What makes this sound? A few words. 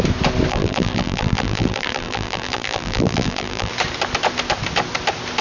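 clicking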